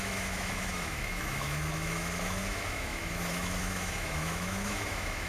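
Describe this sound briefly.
Volkswagen T3 Syncro pickup's engine labouring as the van crawls up a muddy, rutted track, its revs rising and falling again and again.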